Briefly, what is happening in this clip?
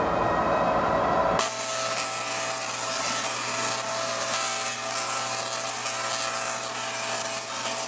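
High-voltage arcs from a large Tesla coil striking a man's metal mesh Faraday suit.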